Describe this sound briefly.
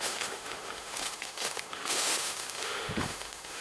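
Footsteps through dry forest undergrowth: twigs, brush and leaf litter crackling and snapping irregularly underfoot.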